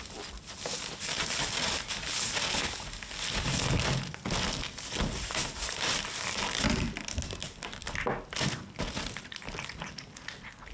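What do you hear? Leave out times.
Clear plastic film crinkling and crackling in irregular bursts as a cat paws, claws and pushes its head through it, with a few sharper knocks.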